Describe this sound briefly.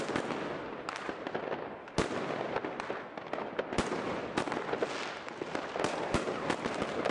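Multi-shot fireworks box cake firing a rapid, continuous barrage: many sharp launch thumps and bursts packed close together over a steady crackle, with only brief lulls.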